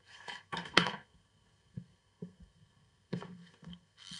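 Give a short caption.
Hands handling a coiled rope ring and jute twine tassels on a table: intermittent rustles and light taps.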